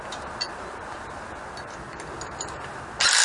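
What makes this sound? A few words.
drill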